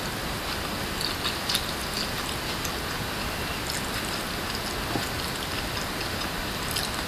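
Wooden chopsticks clicking and scraping lightly against a ceramic bowl while leftover vegetables are gathered, a few scattered soft ticks over a steady background hiss.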